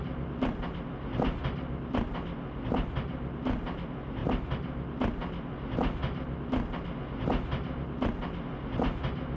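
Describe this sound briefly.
Train running along the track, its wheels clicking over the rail joints in a steady, even rhythm over a continuous low rumble.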